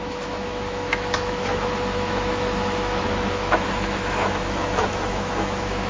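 A few light taps and knocks of 3D-printed plastic fuselage parts being fitted together by hand, over a steady machine hum with a thin high whine.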